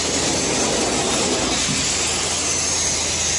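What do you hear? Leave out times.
Carpet-cleaning hot-water extraction machine running with a steady hum.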